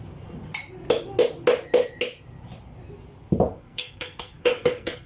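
A measuring jug tapped again and again against the rim of a mixing bowl to knock the last flour out: about a dozen short, sharp taps in two runs, with a pause near the middle.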